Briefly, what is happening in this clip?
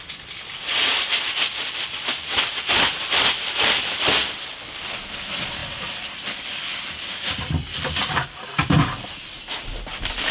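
A large plastic bag rustling and crinkling as it is handled and lifted.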